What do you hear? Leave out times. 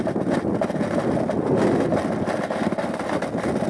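Small motorcycle engine running steadily while riding over a dirt road.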